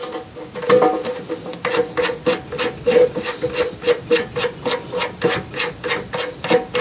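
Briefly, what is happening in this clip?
Plastic lock nut being spun by hand onto the threaded shank of a new toilet fill valve.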